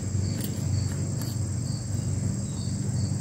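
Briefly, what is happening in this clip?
Hens clucking low and softly.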